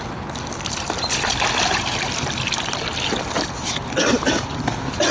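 Shallow lake water sloshing and trickling as a carp weigh sling is dipped into it and feet wade through the shallows, with two louder splashes near the end.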